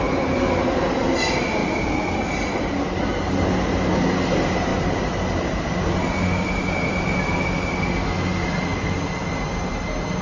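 New York City subway F train running along the platform as it pulls into the station and slows, a steady rumble of wheels on rails. A thin, high-pitched wheel squeal comes in about one and a half seconds in and again around the middle.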